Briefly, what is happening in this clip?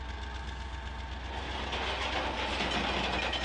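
1986 Ford F-800 dump truck's engine running steadily with its bed raised.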